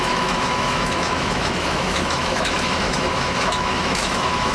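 Massey Ferguson 3075 tractor's diesel engine running steadily under way on the road, heard from behind the cab, with a steady high whine and scattered light rattles.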